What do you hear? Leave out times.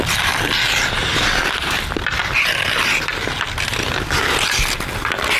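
Ice-skate blades scraping and carving across rough outdoor ice, with sharp clicks of hockey sticks striking the puck and the ice.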